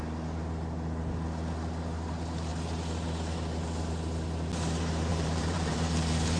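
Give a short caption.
Kubota DC-93 rice combine harvester working in the paddy: its diesel engine runs at a steady drone under the rushing hiss of the cutting and threshing.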